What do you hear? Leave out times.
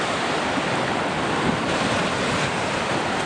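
Ocean surf breaking and washing up a beach: a steady rush of waves.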